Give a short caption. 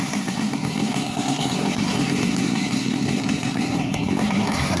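Husqvarna 545 two-stroke chainsaw, cutting into a pumpkin.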